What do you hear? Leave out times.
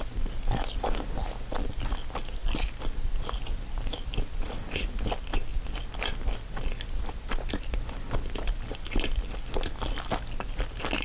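Close-miked chewing of a chocolate-coated marshmallow: irregular small crunchy clicks of the chocolate shell and soft wet mouth sounds.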